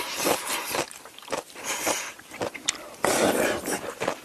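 Chewing and biting sounds, then about three seconds in a long, loud slurp of jjajangmyeon noodles in black bean sauce.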